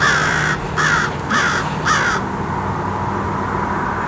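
A bird giving four harsh, caw-like calls in quick series, about two a second, then stopping about two and a half seconds in.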